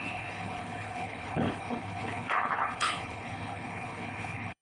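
Kitchen clatter: a dull knock, then a few sharp clinks of a ceramic plate set down on a tiled counter beside the stove, over a faint steady high-pitched tone.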